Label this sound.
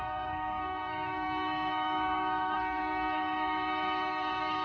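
train horn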